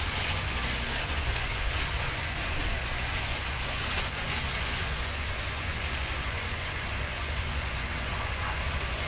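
Chopped garlic sizzling in bubbling caramelized sugar in a stainless steel wok: a steady hiss with a few small pops.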